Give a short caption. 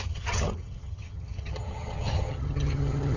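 Adhesive tape being handled and pressed down over a pickup cable.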